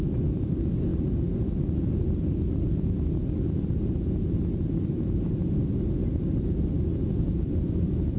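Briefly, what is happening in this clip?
Steady low rumble of a Boeing 737-800 in flight, heard inside the passenger cabin: jet engine and airflow noise, even and unchanging.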